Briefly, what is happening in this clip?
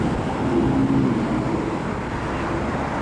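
Road traffic at an intersection: cars driving by steadily.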